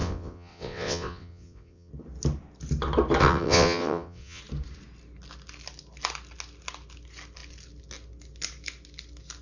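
Adhesive tape ripped off its roll in a few loud rasps, then a plastic bag crinkling with many small crackles as the tape is wrapped and pressed around the bagged GPS unit.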